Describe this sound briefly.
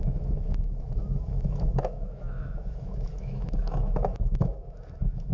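Outdoor ambience: wind rumbling on the microphone, with scattered clicks and knocks and faint distant voices.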